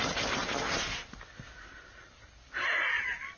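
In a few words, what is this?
dog sniffing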